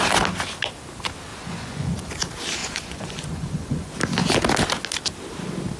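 Plastic binder sleeve pages of trading cards being turned and handled: scattered crinkles and clicks, in a cluster at the start and a busier one about four to five seconds in.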